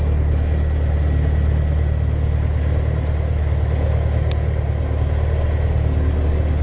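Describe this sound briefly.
Cessna 150L's four-cylinder air-cooled Continental O-200 engine and propeller idling steadily, heard from inside the cockpit.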